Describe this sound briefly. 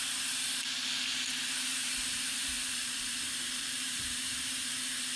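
A few handling knocks.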